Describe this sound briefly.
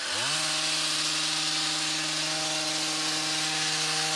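Gas two-stroke hedge trimmer cutting shrubs.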